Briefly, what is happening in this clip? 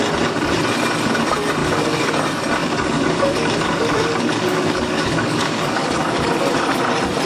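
Vertical band saw running and cutting steadily through an aluminium Harley-Davidson Sportster cam cover, a continuous even machine noise with the blade working through the metal.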